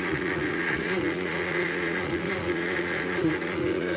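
Countertop blender running steadily, its motor giving a constant buzzing hum as it blends juice.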